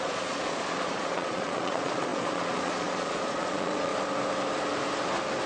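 Automatic sack-opening machine running: a steady, loud mechanical hum with a hiss over it and a few held tones, unchanging throughout, while granular material pours from the cut sack into the hopper.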